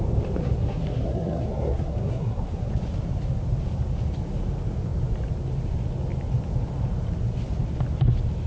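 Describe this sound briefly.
Steady low rumble with a few dull knocks.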